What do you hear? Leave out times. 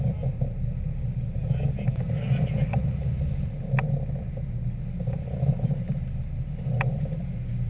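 Steady low rumble of a sport-fishing boat's engine running under way.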